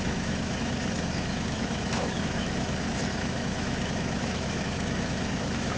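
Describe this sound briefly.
Small farm tractor engine idling steadily, with an even low chugging.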